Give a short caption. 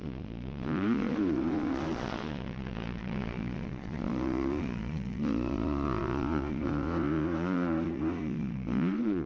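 Motocross bike engine revving up and down as it is ridden around a dirt track.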